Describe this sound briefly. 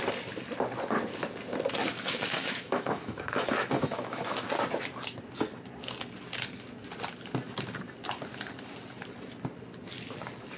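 Foil trading card packs crinkling and crackling as they are handled, in irregular rustles and sharp crackles.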